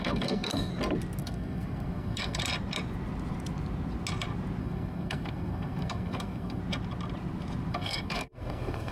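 Small metal hardware clinking and tapping, a few scattered clicks at a time, as bolts, washers and nuts are handled and threaded into a steel mounting plate, over a steady low hum.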